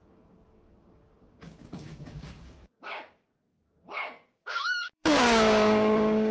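A puppy barks three short times, the last a sliding yip. Then comes a loud, long, steady cry that dips slightly in pitch at its start and holds for about two seconds; its source is not seen.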